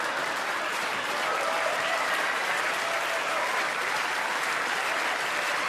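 Large audience applauding steadily, with laughter mixed in.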